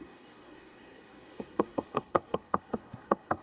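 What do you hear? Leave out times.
Cleaver chopping fast on a wooden cutting board, mincing garlic.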